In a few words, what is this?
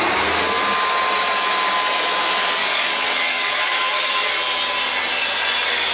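circular saw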